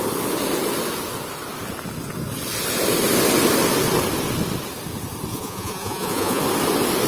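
Small waves of the Sea of Azov breaking and washing up a sandy shore in swells, the loudest wash about two and a half seconds in, with wind rumbling on the microphone.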